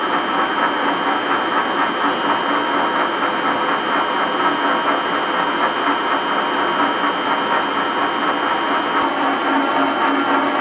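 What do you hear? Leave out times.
PM-1127VFI-LB variable-speed metal lathe running, a steady mechanical whine with a high held tone.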